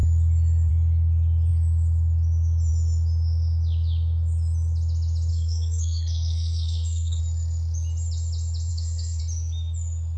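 A low steady drone that slowly fades, with birds chirping and trilling above it.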